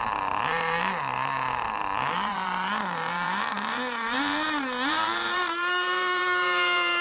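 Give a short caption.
K&B vintage two-stroke nitro outboard running on a test stand, water-cooled from a garden hose, loud and high-pitched. Its speed keeps sagging and picking back up while the needle valve is tuned, having been set way too rich.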